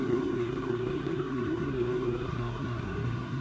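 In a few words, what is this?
floor machine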